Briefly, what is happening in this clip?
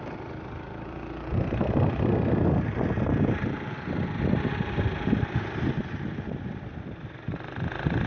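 Motorcycle engine running.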